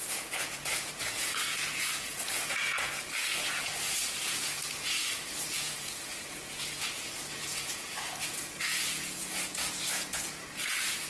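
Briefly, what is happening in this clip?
Hands pressing and turning pork cutlets in dry panko breadcrumbs on a metal tray.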